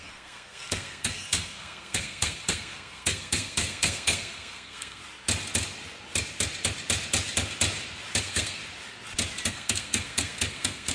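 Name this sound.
hammer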